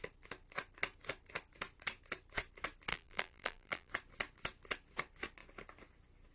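A deck of tarot cards shuffled by hand, the cards snapping against each other in a quick, even run of about five or six snaps a second that stops about six seconds in.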